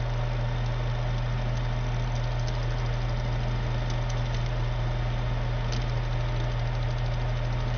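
Metal lathe running under cut as the tool turns down a clamped stack of ultra-thin shim laminates: a steady machine hum with scattered sharp crunching clicks as individual laminates break off, layer after layer.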